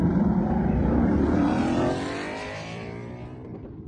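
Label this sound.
car engine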